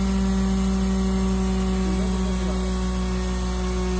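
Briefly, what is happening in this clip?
Steady hum of the hydraulic power unit driving a rock splitter, one unchanging low engine-like tone with overtones, as the splitter's wedge is forced into a drilled hole to crack the rock.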